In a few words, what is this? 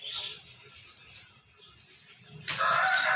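rooster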